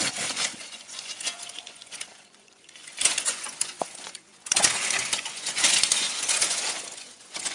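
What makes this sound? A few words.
hand saw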